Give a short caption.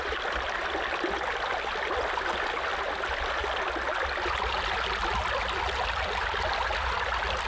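Shallow stream running over rocks.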